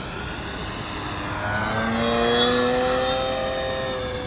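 Electric motor and propeller of an OMP Super Decathlon 55-inch RC plane whining as it flies past. The whine builds to its loudest about two and a half seconds in, then fades with its pitch dropping slightly near the end.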